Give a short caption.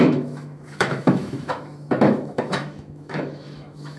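Hands and a screwdriver working inside an opened washing machine, taking off the detergent drawer's front panel: scattered clicks, knocks and plastic-and-metal clattering.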